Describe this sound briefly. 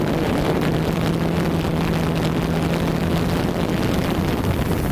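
Quadcopter drone's motors and propellers humming steadily, with wind rushing over the microphone.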